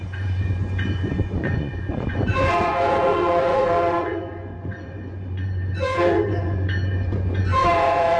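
Air horn of an approaching MBTA commuter train sounding a long blast, a short blast, then a long blast, the closing part of the grade-crossing signal, over the steady rumble of the train on the rails.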